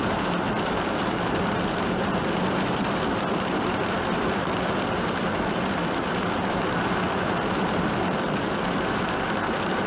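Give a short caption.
Steady hiss of heavy rain on a moving kei box van's windshield and roof, mixed with tyre noise on the wet road, heard from inside the cabin.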